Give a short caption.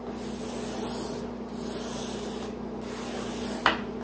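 Blue block crayon rubbed broadly across paper while shading a sky: a faint, scratchy hiss that swells and fades in long back-and-forth strokes, over a steady low hum.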